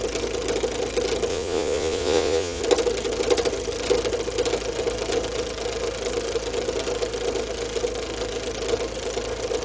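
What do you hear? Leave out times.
Wood lathe running with a steady hum while the Sorby RS-3000 ornamental turning device's cutting head works in and out against the spinning wood, making a fast, rattling chatter.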